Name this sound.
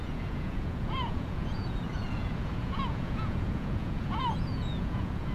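gull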